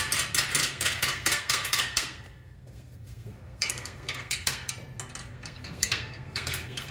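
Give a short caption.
Rapid metallic clicking and clinking in two spells with a short pause between, from a spanner working the bolts on the steel square-tube frame of a multi-station home gym during assembly.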